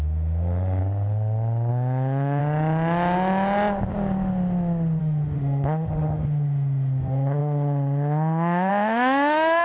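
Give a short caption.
BMW M5 engine and exhaust under hard acceleration, heard from the outside of the car: the revs climb, drop sharply at an upshift.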